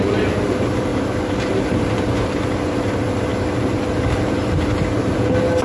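Light handling of small metal drill parts with a hand tool: faint taps, then a sharp metallic click with a brief ring near the end, over a steady mechanical hum.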